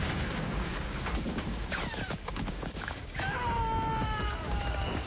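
War-film battle din: a constant rumble of explosions with scattered gunshots. Over it a wounded soldier gives one long, loud scream of pain, starting about three seconds in and falling slightly in pitch.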